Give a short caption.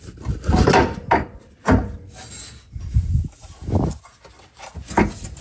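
Z1 Motorsports rear differential brace being slid under its brackets and shifted against an Infiniti Q50's differential cover: irregular metal knocks, clinks and scraping.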